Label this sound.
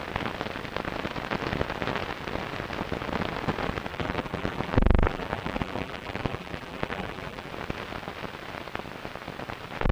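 film soundtrack noise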